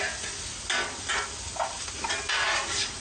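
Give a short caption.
Shrimp and ribeye steak sizzling on a Blackstone flat-top griddle, with frequent irregular clicks and scrapes from a metal spatula and fork working the shrimp on the steel surface.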